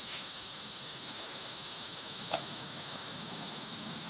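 A steady, high-pitched chorus of insects, with a faint click about two and a half seconds in.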